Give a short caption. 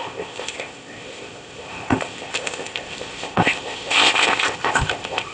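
A plastic bag rustling around a block of ice as it is handled and set down, with a few sharp single knocks.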